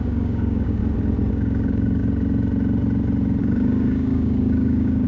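CFMoto 1000 ATV's V-twin engine running steadily while riding, its pitch holding fairly even.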